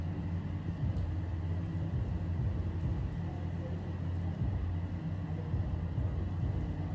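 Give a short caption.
Water spraying and pattering steadily like rain in a car wash bay, over a constant low hum and a thin, steady high whine.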